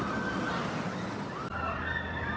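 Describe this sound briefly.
Several people screaming on a theme-park ride, in long overlapping screams that rise, hold and fall, over a loud steady rushing noise.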